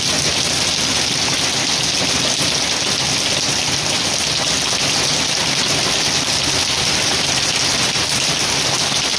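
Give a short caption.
Heavy rain falling steadily.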